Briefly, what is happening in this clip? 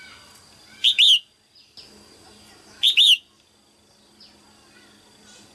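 Female red-whiskered bulbul giving five short, loud calls at uneven intervals, each a quick warbling phrase, over a faint steady high-pitched tone.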